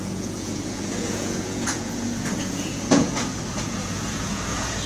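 Steady low hum and background noise, with a light click about two seconds in and a sharper, louder knock about a second later.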